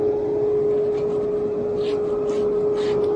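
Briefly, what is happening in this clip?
An engine running steadily with a constant droning pitch, with a few scraping swishes of a hand float being drawn over wet concrete.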